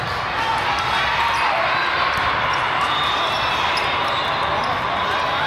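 Chatter and calls from many players and spectators, with volleyballs being hit and bouncing on the court.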